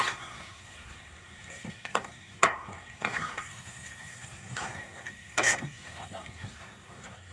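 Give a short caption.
A metal spatula scraping and clinking irregularly against an aluminium wok while stir-frying meat and vegetables. Some clinks ring briefly, over the steady hiss of the frying.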